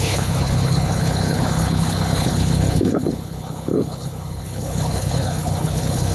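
Pontiac Sunfire's engine idling steadily with the hood open. It has a rough sound that the owner puts down to the belts and pulleys rather than knocking. It gets quieter for a couple of seconds around the middle, with two brief short sounds about three and four seconds in.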